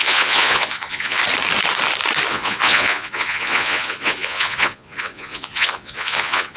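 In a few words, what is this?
plastic wrapping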